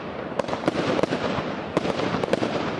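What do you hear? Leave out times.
Fireworks display firing a dense, unbroken barrage of bangs and crackling aerial bursts.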